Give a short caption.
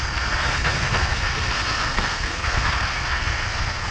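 Skis hissing and scraping over packed snow during a downhill run, with heavy wind rumble on the microphone. The scraping swells and fades several times.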